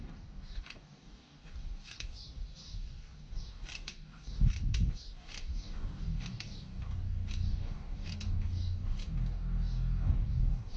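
Handheld stapler snapping staples through carpet into a cardboard frame: a long series of sharp, irregular clicks, roughly one or two a second.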